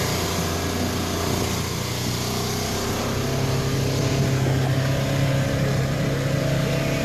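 Polaris Ranger side-by-side's engine running steadily as it drives along a dirt track, with wind and tyre noise. The engine grows a little louder about halfway through.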